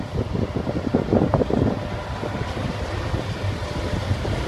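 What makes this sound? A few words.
freight train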